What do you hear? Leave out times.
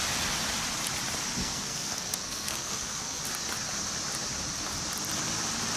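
A car driving, heard from inside the cabin as a steady low road rumble.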